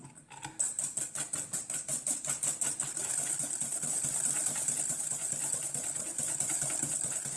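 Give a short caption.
Wire whisk beating egg yolks and sugar by hand in a stainless steel bowl: a fast, even rattle of strokes against the metal.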